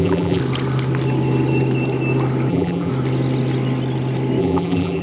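A steady low hum, the loudest sound, over small waves lapping at the bank.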